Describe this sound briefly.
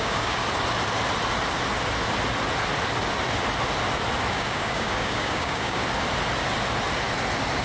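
Heavy rain pouring steadily onto wet pavement, an even hiss that holds throughout.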